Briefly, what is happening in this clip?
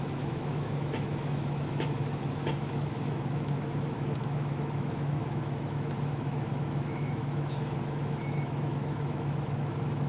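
Nissan Diesel KL-UA452MAN city bus's diesel engine heard from on board, running at one steady speed throughout, as at idle while stationary.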